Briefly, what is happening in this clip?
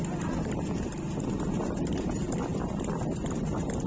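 Men on a racing bullock cart yelling drawn-out calls that rise and fall in pitch, urging the bulls on, several times.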